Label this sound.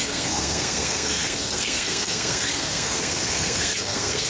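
water fountain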